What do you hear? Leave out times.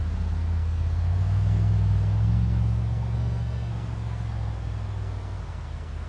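A truck's engine running as it drives along a dirt track.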